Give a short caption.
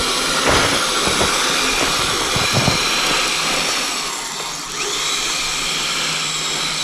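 Kyosho Blizzard tracked RC snowcat's electric motor and gears whining, the pitch rising and falling with the throttle.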